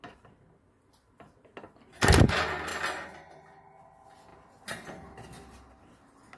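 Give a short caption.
Irregular clicks, knocks and rustling from a budgerigar and its wire cage, with a few short faint chirps.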